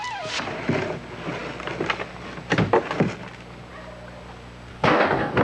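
Irregular bursts of scraping and knocking, with a longer, louder scrape about four and a half seconds in.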